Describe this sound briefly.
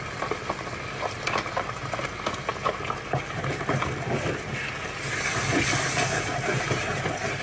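Wooden spoon stirring spinach sauce in a stainless steel pot, with many light clicks of the spoon against the pot.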